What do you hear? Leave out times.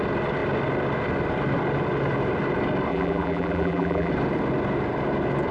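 Airbus AS365 Dauphin twin-turbine helicopter hovering with a load slung beneath it: a steady whine of several high tones over a constant low rotor rumble.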